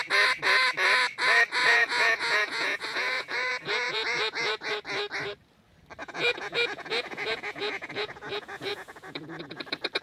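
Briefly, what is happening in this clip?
Waterfowl calls blown by hunters.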